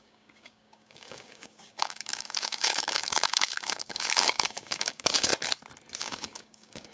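Foil wrapper of a Panini Contenders 2013-14 hockey card pack being opened and crumpled in the hand: a dense, loud crinkling that starts about a second in and dies away near the end.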